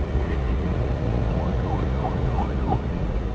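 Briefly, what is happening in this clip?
Honda CG 125 single-cylinder four-stroke engine running at highway cruising speed.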